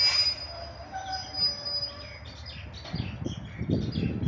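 Passenger train at a station: a thin, steady, high wheel squeal, then from about three seconds in an uneven low rumble, with birds chirping over it.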